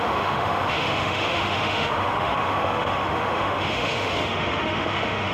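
Diesel engine of a Peterbilt roll-off garbage truck running steadily close by, with two bursts of hiss, about a second in and again about four seconds in.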